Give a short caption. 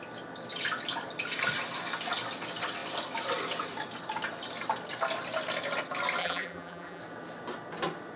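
Soup base of vegetable stock and tomato puree being poured, splashing into blender jars in three spells.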